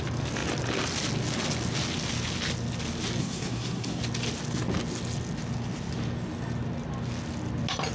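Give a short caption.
Hotteok frying in oil on a griddle: a steady sizzle, with a few sharp clicks along the way.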